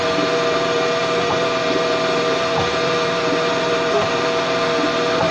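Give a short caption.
Homemade 3D printer running a slow PLA print: the stepper motors give a steady hum of several tones.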